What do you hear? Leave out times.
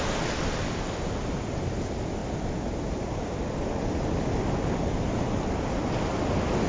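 Ocean surf breaking and washing up a sandy beach.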